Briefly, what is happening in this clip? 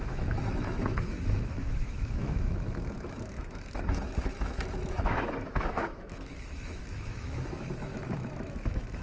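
Radon Swoop enduro mountain bike ridden fast downhill: tyres rolling over dirt and roots, with the bike's parts clicking and rattling over the bumps.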